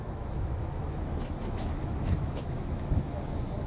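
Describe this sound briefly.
Steady rumble of road traffic.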